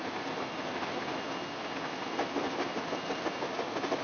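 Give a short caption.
Running noise of a JR 521-series electric train heard from the cab: a steady rumble of wheels on rail with repeated clicks.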